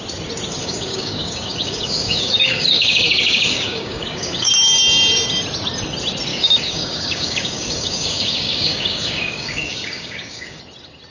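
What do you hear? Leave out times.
Nature-ambience soundtrack of birds chirping and calling over a steady high hiss.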